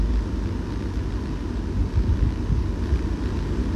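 Low, steady background rumble with a faint hiss, with no speech.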